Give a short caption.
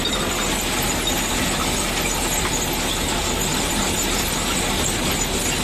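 Ideal combine harvester running with its threshing works engaged: a steady, loud mechanical din of the engine, turning drive chains and sprockets. It is being left running a while so that its bearings warm up.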